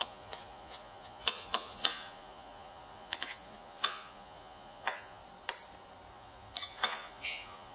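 Metal spoon clinking and scraping against a ceramic plate while scooping rice: a dozen or more short, sharp clinks at irregular intervals.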